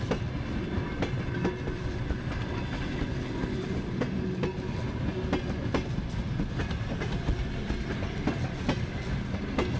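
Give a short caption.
Passenger coaches of a departing train, hauled by a ChS8 electric locomotive, rolling past close by. Their wheels knock and clatter over rail joints and points above a steady low rumble.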